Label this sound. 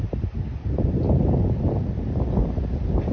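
wind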